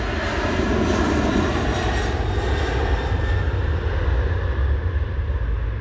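Jet airliner's engines running at high power as it moves along the runway: a loud, deep rumble with a hiss above it. The hiss dulls near the end as the aircraft draws away.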